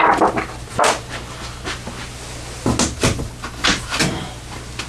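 A few light knocks and clicks, with some rustling, as model-airplane kit parts are picked up and set down on a workbench.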